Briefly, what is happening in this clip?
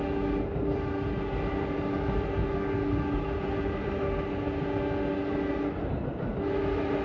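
R32 subway train running at speed, with a steady rumble and clatter of wheels on the rails.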